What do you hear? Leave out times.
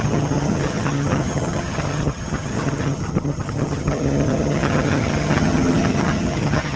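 Yamaha dirt bike engine revving up and down under the rider, its pitch rising and falling again and again with throttle and gear changes as it is ridden over trail.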